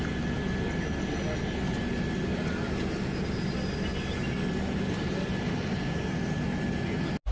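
Railway station platform ambience: a steady low hum with indistinct distant voices, and a faint high steady tone running through it.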